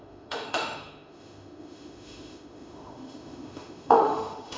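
Sharp clinks of chopsticks against a porcelain rice bowl as food is packed into it, each ringing briefly: a few near the start, then a quiet stretch, then three close together in the last second and a half.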